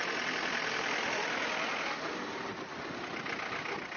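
Farm tractor engine running steadily while the tractor drives along.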